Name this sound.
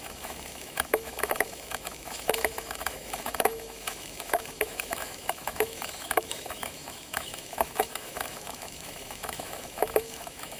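bicycle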